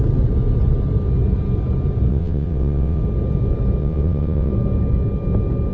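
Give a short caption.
Cabin noise of an Embraer E190 taxiing, heard from inside the cabin: its two GE CF34-10E turbofans run at low power as a steady rumble with a thin steady whine on top.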